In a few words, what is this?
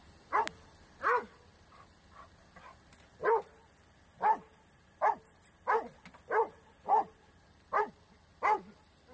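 dog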